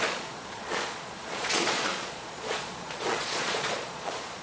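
Soft rustling swishes of a karate gi, about one swell a second, as a karateka moves through the slow blocks and stance changes of Seisan kata.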